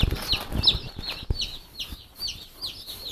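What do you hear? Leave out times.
Day-old Freedom Ranger meat chicks peeping.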